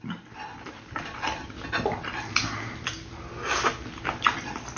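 Eating sounds close to the microphone: chewing and scattered wet mouth clicks, with light tapping and rustling of food handled on the trays.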